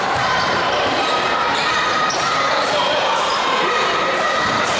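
Basketball game in a gym: a ball bouncing on the court amid a steady murmur of crowd voices.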